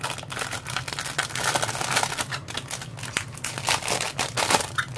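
Clear plastic protective film crinkling and crackling as it is peeled off and handled by hand.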